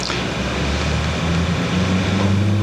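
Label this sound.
hum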